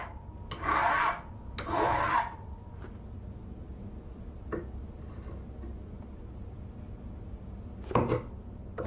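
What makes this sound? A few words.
metal file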